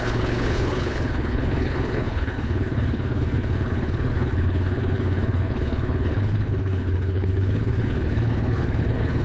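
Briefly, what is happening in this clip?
Yamaha Kodiak ATV engine running steadily while riding.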